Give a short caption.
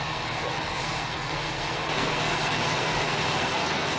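Vehicle engines idling steadily with a low hum.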